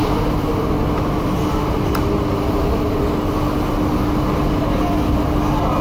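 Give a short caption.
Steady machine hum: a constant low tone over an even rumbling noise, unchanging throughout.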